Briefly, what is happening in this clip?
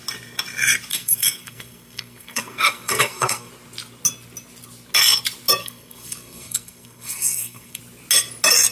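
Metal spoon and fork clinking and scraping against a glass plate while scooping rice and stew, in short scattered bursts.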